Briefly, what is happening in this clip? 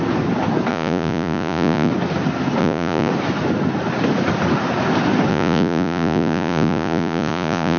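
Miniature ride-on train running steadily along its track, heard from aboard one of its open cars: a continuous noise of wheels on rails with a few faint clicks.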